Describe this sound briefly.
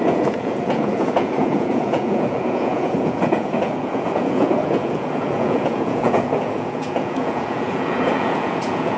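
Seibu 20000 series electric train (motor car Moha 20804) running at speed, heard from inside the car: a steady wheel-on-rail rolling noise with scattered rail-joint clicks.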